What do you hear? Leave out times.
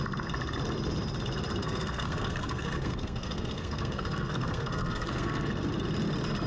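Oyster dredge boat's engine and winch gear running.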